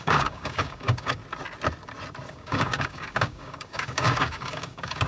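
Plastic centre-console trim panel being pushed and wiggled into its opening in the dash: a run of irregular clicks, knocks and scrapes of hard plastic as its rear tabs fail to seat.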